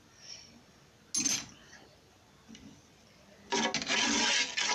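A spoon stirring thin rasam in a metal kadai. A short knock comes about one and a half seconds in, then a second or so of scraping and swishing against the pan from about three and a half seconds in.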